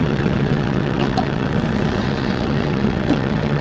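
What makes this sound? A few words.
tractor engine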